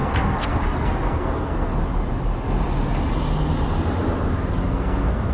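Steady street traffic noise, cars passing with a low, even road rumble.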